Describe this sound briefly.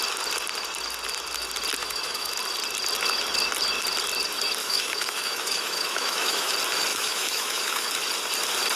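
Chevrolet truck engine running, heard from inside the cab, with a steady rapid mechanical ticking.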